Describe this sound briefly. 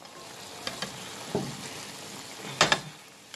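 Pot of chicken stew boiling with a steady hiss, while chopped vegetables are added with three sharp knocks against the pot.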